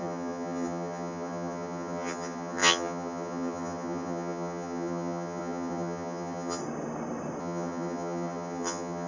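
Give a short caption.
Scattered sharp clicks of gemstones being picked up and set down on glass, about six in all.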